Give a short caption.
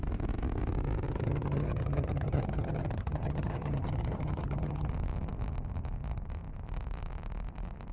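Super Heavy booster's Raptor rocket engines firing in the landing burn.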